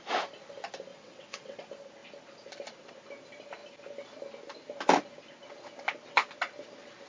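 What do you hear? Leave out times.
Hands unwrapping a small pen package: scattered clicks, taps and crinkling of plastic and card.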